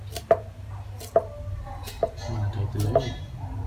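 Kitchen knife working a small fish on a wooden chopping block: a sharp knock of the blade on the wood about once a second, five times.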